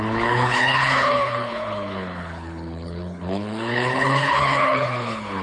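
A car's tyres squealing as it slides sideways, with its engine revving; the engine note sinks, climbs again about halfway through, then sinks once more.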